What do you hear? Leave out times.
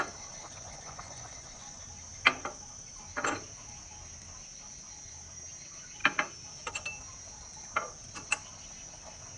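Cooking in a frying pan.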